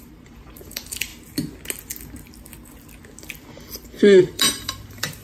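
Close-up eating sounds of a person eating from a fork: soft chewing with scattered small clicks and taps. A short vocal sound comes about four seconds in, followed by a couple of sharper clicks.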